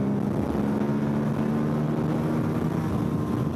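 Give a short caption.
Motorcycle engine under hard riding, its revs climbing and dropping several times as the bike accelerates out of corners and slows into them, heard from the rider's helmet with steady wind rush.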